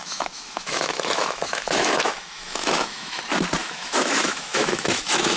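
Irregular crunching and rustling close to the microphone, from about a second in until near the end: movement and handling in snow.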